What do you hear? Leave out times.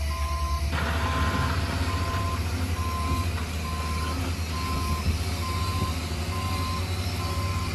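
Reversing alarm on a heavy diesel construction machine.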